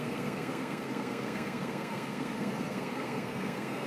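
Hino 500 FM260JD truck's six-cylinder diesel engine running steadily at a raised idle of about 1,000 rpm, heard from inside the cab, held there to build pressure in its empty air brake tanks.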